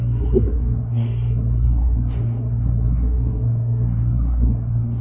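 A steady low hum, with a few short, faint hissy sounds about one and two and a half seconds in.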